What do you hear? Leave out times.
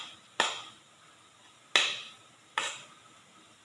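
Metal spoon knocking against a stainless steel mixing bowl as cake batter is scraped out of it.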